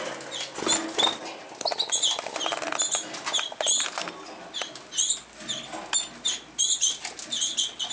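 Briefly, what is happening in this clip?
Domestic canaries in an aviary chirping with many short, high call notes, with the flutter of wingbeats as they move about.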